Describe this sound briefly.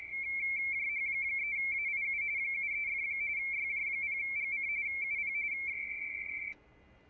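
RTTY (radio-teletype) signal from an Icom IC-7600 transceiver.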